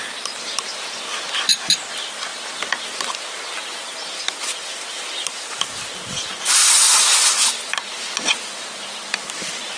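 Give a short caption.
Scattered sharp clicks and light ticks of a table knife against a glass baking dish as it scores through a soft cream-topped dessert.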